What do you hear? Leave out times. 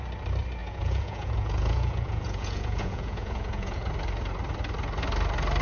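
Ford farm tractor's diesel engine running under load as it pulls a disc plough through soil, its pitch rising and falling.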